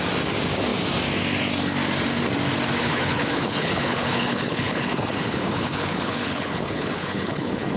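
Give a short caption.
Motor vehicle engine running with a steady hum, amid wind and road noise while moving along a highway.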